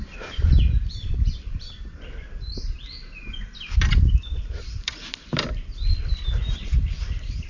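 Small birds chirping over and over in short, quick notes. A few loud low rumbles break in, about half a second in and again midway, with a couple of sharp clicks soon after.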